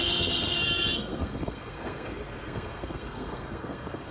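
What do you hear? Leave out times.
Wind buffeting the microphone over road and traffic rumble from a moving two-wheeler.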